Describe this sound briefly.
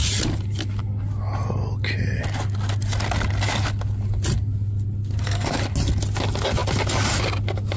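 Blister-packed Hot Wheels cars being sorted through in a cardboard case: plastic packaging scraping, rustling and clacking with many irregular sharp clicks, over a steady low hum.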